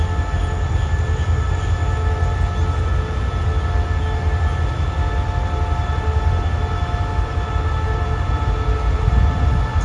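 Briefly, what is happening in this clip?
SRT QSY-class diesel-electric locomotive running at slow speed as it hauls a passenger train into the station.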